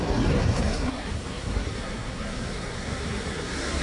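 Steady low rumble of a car driving slowly, engine and road noise heard from inside the cabin.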